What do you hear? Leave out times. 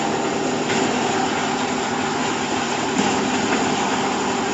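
Hydraulic silage press baler running: its electric motor and hydraulic pump hum steadily.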